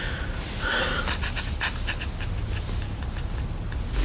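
A person crying: shaky, breathy sobbing, with a louder gasping sob about a second in.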